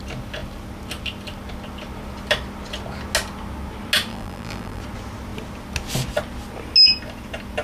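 A few faint clicks and taps of test probes against the connector pins and circuit board, then one short high multimeter continuity beep about six and a half seconds in, signalling that the two probed points are connected.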